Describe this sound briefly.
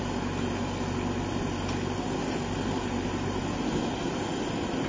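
JCB backhoe loader's diesel engine running steadily under hydraulic load as the backhoe arm digs, with a few sharp knocks.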